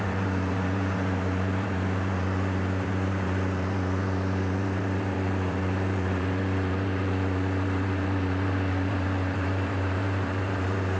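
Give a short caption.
Seaplane's propeller engines droning steadily in flight, heard from inside the cabin: a loud, even hum with a strong low tone and several fainter steady tones above it.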